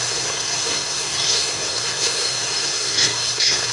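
Garlic, green chilli and ginger pickle sizzling lightly in a little oil in a kadai while it is stirred. Three sharp scrapes of the stirring utensil against the pan come in the second half, the loudest about three seconds in.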